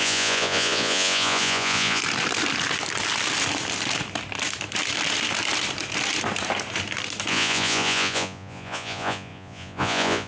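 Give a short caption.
Unboxing sounds: a cardboard box being opened and handled, with scattered scrapes and taps.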